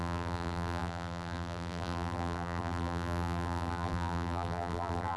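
Street sound of vehicle traffic: a steady low engine hum, with people talking, their voices louder near the end.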